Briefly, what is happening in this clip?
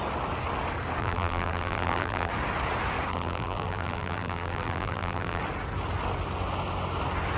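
Steady rush of wind and road noise with a low vehicle rumble, recorded while riding along a road.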